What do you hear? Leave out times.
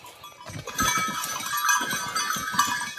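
Bulls shoving and moving through dry undergrowth.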